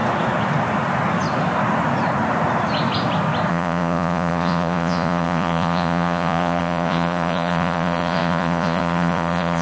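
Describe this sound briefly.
Steady outdoor background noise with scattered faint, short bird chirps.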